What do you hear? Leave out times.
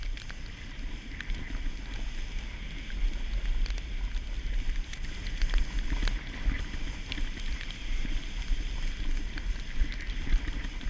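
Wind buffeting a GoPro action camera's microphone as it rides fast downhill on snow, a constant low rumble, with the hiss and scattered ticks of sliding and scraping over the snow.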